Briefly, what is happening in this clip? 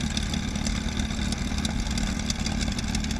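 P-51D Mustang's Packard Merlin V-12 engine heard from the cockpit during the landing rollout.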